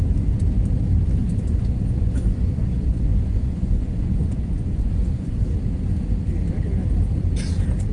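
Steady cabin noise of a jet airliner on approach: engine and airflow rumble heard from inside the cabin, with a short hiss near the end.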